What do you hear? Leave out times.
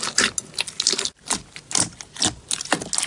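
Hands squeezing, pressing and stretching soft slime: a dense run of small wet clicks and pops as trapped air is squeezed out.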